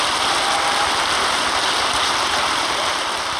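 Audience applauding, swelling in just after the speaker's thanks, holding steady and then slowly tapering near the end.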